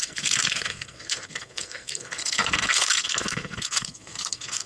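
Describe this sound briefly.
Knife slicing through the crisp, flaky baked crust of a hand-rolled leek börek: irregular crackling and crunching in short strokes, with brief pauses between cuts.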